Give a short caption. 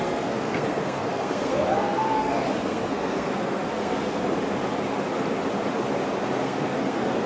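Steady, even hiss of room tone and recording noise.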